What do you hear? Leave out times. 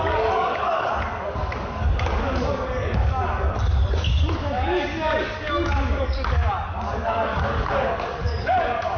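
Volleyball rally sounds in a large, echoing sports hall: the ball is struck and thuds on hands and floor, and players call out and talk to each other.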